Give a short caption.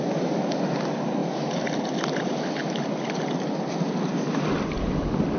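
Steady wind and water noise while a hooked trout is played.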